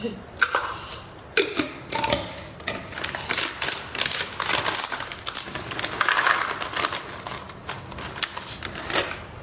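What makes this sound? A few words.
nuts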